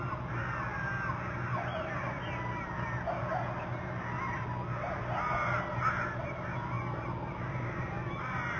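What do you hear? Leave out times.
Wild birds calling repeatedly in short, clustered calls over a steady low hum.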